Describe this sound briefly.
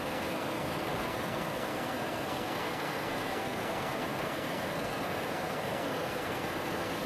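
Helicopter in flight heard from inside the cabin: a loud, steady drone of engine and rotor with a faint steady whine on top.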